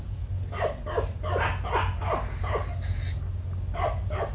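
A dog yipping and barking in a quick run of short calls, about five a second, with a couple more near the end, over a steady low hum.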